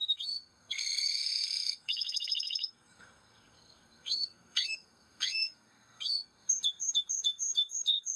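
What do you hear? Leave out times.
Yellow domestic canary singing.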